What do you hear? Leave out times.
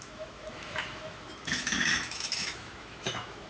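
Tea glasses, saucers and teaspoons clinking at a table.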